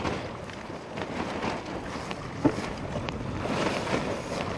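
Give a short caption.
Wind buffeting the microphone at sea, with a steady rush of wind and waves broken by frequent irregular crackles.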